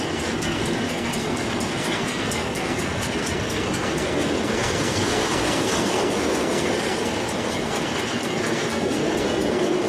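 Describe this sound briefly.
Freight train of ore hopper wagons rolling steadily past at speed, wheels clicking over the rail joints. A level crossing bell rings steadily throughout.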